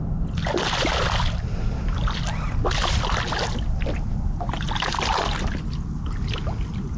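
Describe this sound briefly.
Water splashing.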